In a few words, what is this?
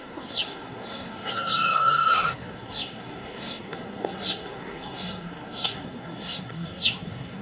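kitten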